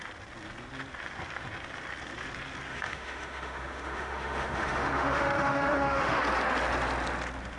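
A motor vehicle passes by with its engine hum and tyre noise, growing louder to a peak about six seconds in and then fading. There is a single light click about three seconds in.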